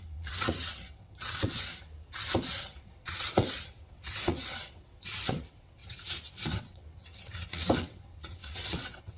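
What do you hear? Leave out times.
Chef's knife slicing and dicing orange bell pepper on a wooden cutting board.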